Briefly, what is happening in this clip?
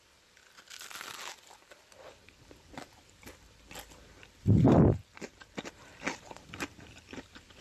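The crisp coating of a fried chicken tender crunching and crackling as the piece is broken open and bitten. Short crunches are scattered throughout.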